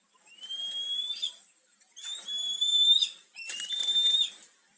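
Three clear, high whistles, each about a second long: the first rises, the other two hold a steady pitch.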